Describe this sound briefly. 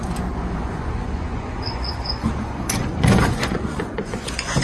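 Steady low background noise on a porch.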